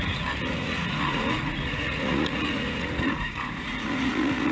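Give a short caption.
KTM motocross bike's engine heard close up from the bike as it is ridden hard over a dirt track, the engine note rising and falling again and again with the throttle.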